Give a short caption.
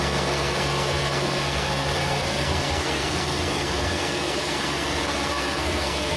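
Neato D7 and Samsung POWERbot VR9300 robot vacuums running, a steady whir of suction motors and brushes with a low hum underneath.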